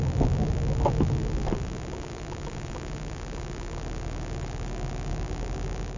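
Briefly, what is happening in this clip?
Low, steady road and engine rumble inside a moving car, recorded by a dashcam.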